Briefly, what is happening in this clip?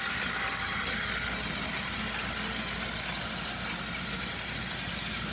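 A motorized toy train engine's small geared motor whirring steadily.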